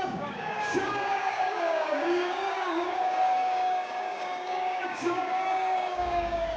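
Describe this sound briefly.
A ring announcer's voice over the microphone, calling out the winner's name in long, drawn-out held notes, over a cheering crowd.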